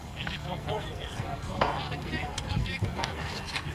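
Scattered distant shouts and voices from players and people along the sideline of an outdoor soccer game, over a steady low wind rumble on the microphone. Two sharp knocks stand out, one about two seconds in and one near the end.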